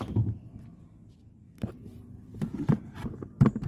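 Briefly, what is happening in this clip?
Irregular plastic clicks and knocks of handling: a diagnostic scanner's OBD connector and cable being worked into the port under the dashboard.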